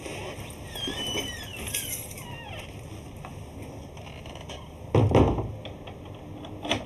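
A glazed wooden front door being closed: a heavy thud as it shuts about five seconds in, then a sharper click near the end as the latch catches. Softer squeaks come earlier, as the door is moved.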